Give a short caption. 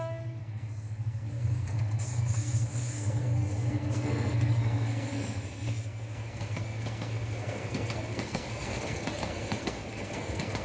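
Diesel locomotive of a passenger express passing close by.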